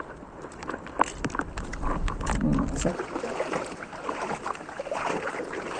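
Water sloshing and lapping around a small fishing boat, with scattered light clicks and taps. A low rumble of wind on the microphone stops about halfway through.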